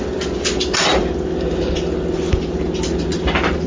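Oven rack and glass baking dish being handled as the dish is taken out of the oven: one short clatter about a second in, then a few faint knocks.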